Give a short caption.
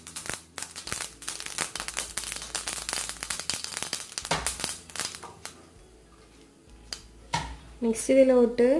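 Mustard seeds popping in hot oil in a small metal kadai.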